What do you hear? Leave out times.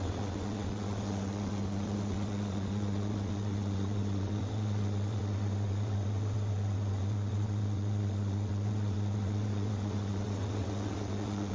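Aircraft engines droning steadily in level flight, heard from inside the cockpit.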